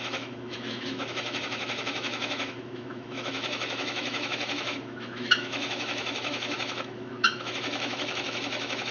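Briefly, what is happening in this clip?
Drill press motor starts and runs steadily while a Forstner bit bores a hardware hole in a wooden door rail.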